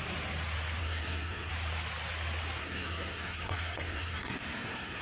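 Steady rain falling on forest foliage, an even hiss, with three sharp ticks of drops landing close by near the end. A low steady rumble underneath stops shortly before the end.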